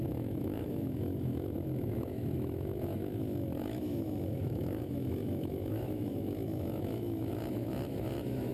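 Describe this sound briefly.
Several dirt-track racing motorcycles' engines revving hard, heard close up from a helmet-mounted camera on one of the riders. The pitch rises and falls over and over as the bikes throttle on and off through the turns, with several engines overlapping.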